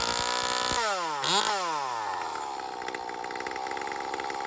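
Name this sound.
chainsaw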